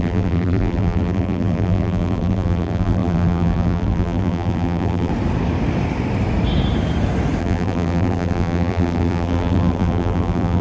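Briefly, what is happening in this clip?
City road traffic.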